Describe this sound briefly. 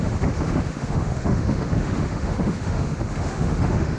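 Wind buffeting the microphone over the rush and splash of water along the hull of a sailing yacht under way, a steady noise with irregular splashes.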